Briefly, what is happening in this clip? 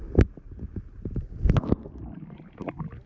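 Muffled underwater sound picked up by a GoPro in its waterproof housing held under the lake: a low rumble and throb with many small clicks and knocks.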